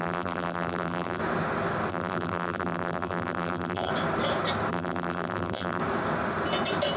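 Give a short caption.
A steady mechanical hum throughout, with scattered clinks and knocks of kitchen utensils on the counter in small clusters.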